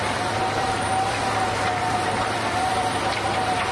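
Heavy drilling rig running: a steady machine drone with an even, slightly wavering whine.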